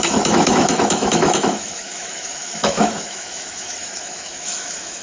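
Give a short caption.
Metal kitchenware knocking and scraping against a pressure cooker as tomato-onion puree is emptied into it.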